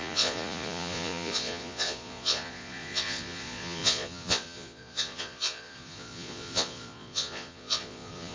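Metal spatula scraping and clanking against a wok as noodles and vegetables are stir-fried, with a dozen or so sharp irregular strikes over the steady sizzle of the frying food.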